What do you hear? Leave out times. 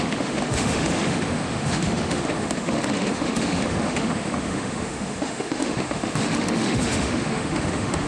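Fireworks display: aerial shells bursting and crackling in a steady din.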